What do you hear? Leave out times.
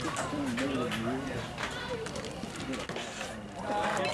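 Indistinct voices of people nearby talking and calling out.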